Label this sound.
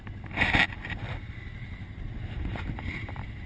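ATV engine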